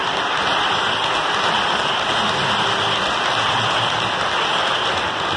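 HO scale passenger cars rolling past on model track: a steady rolling noise of small metal wheels on the rails.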